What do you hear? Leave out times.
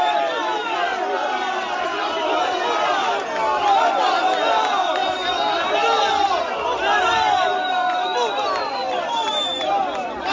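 A crowd of protesting workers, many voices shouting at once, loud and unbroken.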